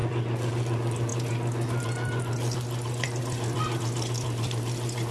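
Chopped garlic sizzling and crackling in hot reused frying oil in a wok as it is stirred with a spoon, over a steady low hum.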